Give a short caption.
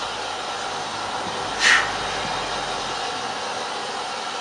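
Steady hiss of steam escaping from a standing steam locomotive.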